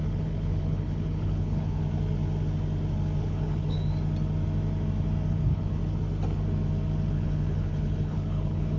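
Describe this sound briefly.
Excavator diesel engine running steadily.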